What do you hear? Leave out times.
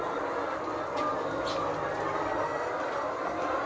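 Steady background chatter of a large flock of laying hens in cages: many overlapping clucks and calls, with a few faint clicks.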